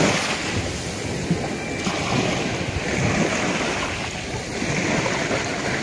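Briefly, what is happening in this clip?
Small Black Sea waves washing in and out at the shoreline right by the microphone.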